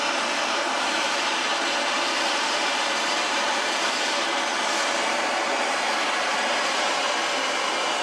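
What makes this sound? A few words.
gas torch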